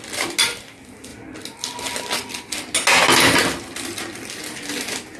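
Thin plastic wrapper of a processed cheese slice crinkling and rustling as the slice is peeled out by hand, with a louder crinkle about two and a half seconds in.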